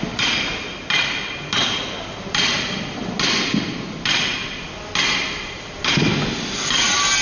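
Hammer blows on steel crane-wheel assembly parts, about ten evenly paced strikes a little under a second apart, each with a short metallic ring. Near the end a steady high-pitched grinding hiss and whine sets in.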